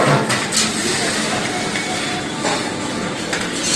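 Supermarket background ambience: a steady low hum of a large shop with faint distant voices, and a brief clatter in the first second.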